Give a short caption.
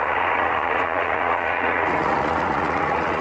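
Propeller-driven fighter plane flying overhead.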